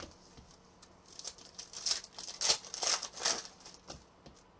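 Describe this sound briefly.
Trading-card pack wrappers crinkling and tearing open in the hands.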